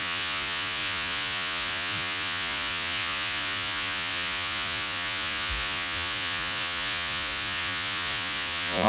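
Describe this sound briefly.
Crumbled sausage and onions sizzling steadily in a stainless steel skillet.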